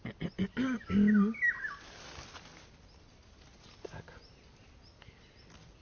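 Crackling rustle of stinging nettle leaves and stems being picked and handled by hand, a quick run of clicks and snaps in the first second, with a few short bird chirps.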